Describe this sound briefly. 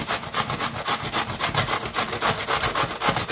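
Zucchini being shredded on a stainless steel box grater: quick, rhythmic scraping strokes of the vegetable over the metal teeth.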